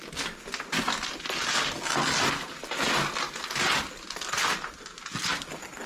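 Footsteps crunching over broken glass and grit on a debris-strewn floor, a gritty crunch with each step, about one to two a second.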